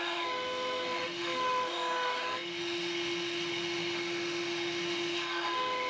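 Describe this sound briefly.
Benchtop jointer running with a steady hum while a wooden board is pushed across its cutterhead in passes, being jointed flat.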